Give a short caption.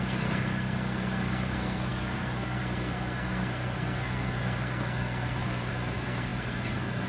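On board an SA139 diesel railcar: the engine drones steadily with a low hum under the running noise as the train comes into a station.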